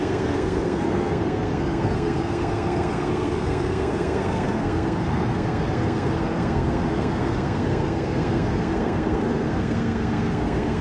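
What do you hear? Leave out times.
KTM 250 Duke's single-cylinder engine running at cruising speed, its note drifting gently up and down with the throttle, over a steady rush of wind and road noise. The recording is played at double speed, which raises the pitch.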